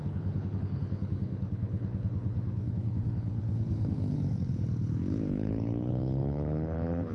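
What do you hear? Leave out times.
Motorcycle engine running hard under a bike-mounted camera, with wind rush. The revs climb, hold fairly steady for a long stretch.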